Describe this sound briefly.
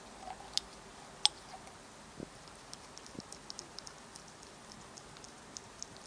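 A ferret licking strawberry pudding off a plastic spoon: faint, irregular little wet clicks and smacks of tongue and teeth.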